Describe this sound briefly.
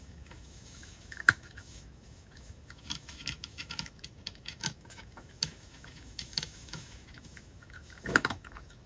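Cat eating from a bowl: quiet, irregular clicking of its chewing, with a few sharper clicks standing out.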